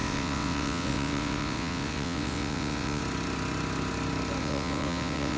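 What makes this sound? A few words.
engine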